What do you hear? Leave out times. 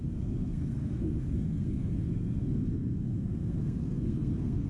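Yamaha WR155R's single-cylinder four-stroke engine running under way, with wind rumbling over the camera microphone.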